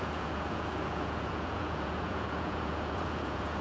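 Steady room tone: an even hiss over a constant low hum, with nothing else happening.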